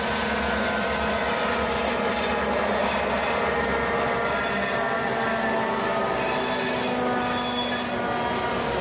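Freight train led by two XR-class diesel-electric locomotives running past, the locomotives' engines going by in the first part and loaded container wagons rolling past after them. Steady metallic wheel squeal rides over the low rumble of the train throughout.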